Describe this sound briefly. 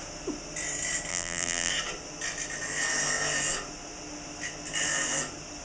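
Electric bench grinder running with a steady hum while a wooden strip is pressed against its spinning wheel, grinding the wood.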